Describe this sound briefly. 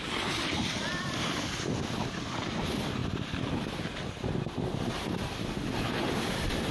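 Snowboards sliding and scraping over snow in swells of swishing noise, with wind on the microphone and faint voices now and then.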